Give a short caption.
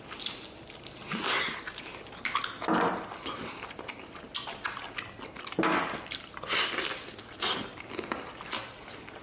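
Close-up eating sounds: biting and chewing meat off braised lamb ribs held in the hand, with many irregular wet mouth clicks and smacks and a few louder bites.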